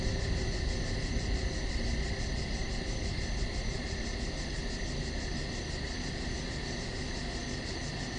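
Steady, cricket-like chirring with a faint even pulse, slowly fading.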